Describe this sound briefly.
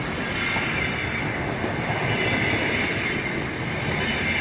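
Passenger train coaches rolling past at speed: a steady rumble of steel wheels on rail, with irregular clacks as the wheels cross rail joints.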